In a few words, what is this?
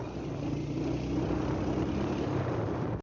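engine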